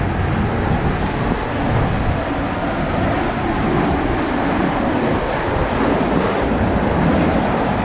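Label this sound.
water slide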